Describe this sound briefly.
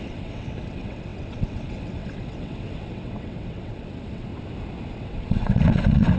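Plastic sit-on-top kayak being paddled.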